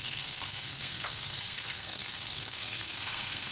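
Beef patties sizzling steadily in hot oil in a flat nonstick pan as they are turned over with a wooden spatula and a metal slotted turner, with a few faint scrapes of the utensils.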